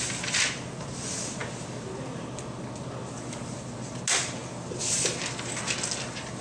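A few faint scuffs, then a sharp click about three and a half seconds in, followed by short scratchy strokes of a dry-erase marker writing on a whiteboard.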